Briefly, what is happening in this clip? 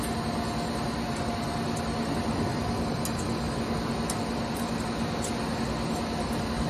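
CNC lathe running under cut: the spindle turns the bar while coolant sprays over the tool, giving a steady hiss with a constant high whine over it.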